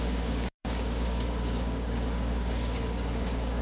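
Steady low background hum of room noise. It drops out to dead silence for an instant just under a second in.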